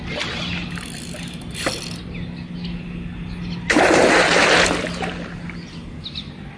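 A hooked fish splashing at the water surface: one loud splash lasting about a second, about three and a half seconds in, over a faint steady low hum.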